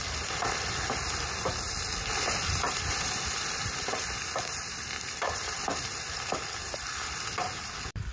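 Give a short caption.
Vegetables sizzling in oil in a metal frying pan on a portable gas stove, stirred with a wooden spatula that clicks and scrapes against the pan.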